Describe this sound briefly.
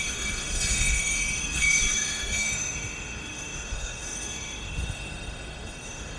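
Sleigh bells on a Shetland pony's harness and sled shafts jingling steadily as the pony pulls the sled.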